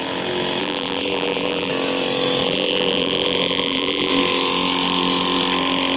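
Small 12-volt DC sprayer pump motor, taken from a pesticide spray machine, running steadily with a hum while it pumps water out of the spray lance as a fine mist; a hiss swells in the middle.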